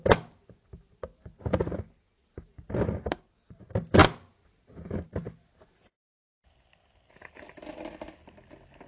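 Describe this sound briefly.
A knife cutting bar soap.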